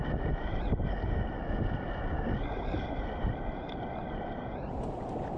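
Whitewater rushing around a sit-on-top kayak as it is paddled through a rapid, with wind buffeting the helmet camera's microphone. A steady higher tone rides over the rush until about four and a half seconds in, when the sound turns hissier.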